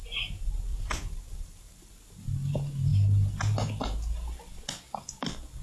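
Scattered small clicks and light knocks of handling, more frequent in the second half, with a low hum for about a second and a half around the middle.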